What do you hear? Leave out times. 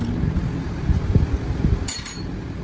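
Scattered metallic clinks and taps of wrenches and steel parts being handled while a gear hobbing machine is set up, over a steady low hum of machinery.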